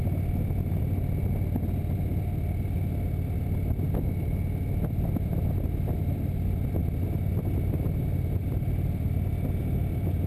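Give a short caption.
Indian motorcycle's V-twin engine running steadily while cruising at low speed, a strong low hum.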